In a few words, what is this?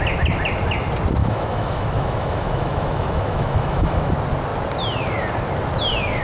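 bird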